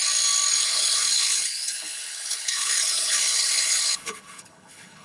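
Makita angle grinder cutting into a steel exhaust pipe, throwing sparks. It runs as a steady high grinding and stops suddenly about four seconds in.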